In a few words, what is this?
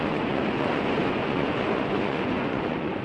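noise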